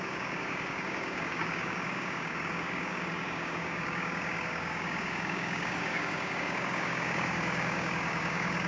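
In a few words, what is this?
backhoe loader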